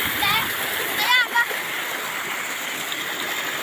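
Muddy water rushing and churning down a shallow dirt channel, breaking white around a person sitting in the flow: a steady rushing noise. A few short voice calls sound within the first second and a half.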